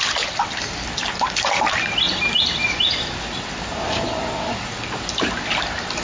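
Water splashing and sloshing in a shallow plastic kiddie pool as a dog and a baby move about in it, in short irregular splashes. A bird chirps three short notes in the background about two seconds in.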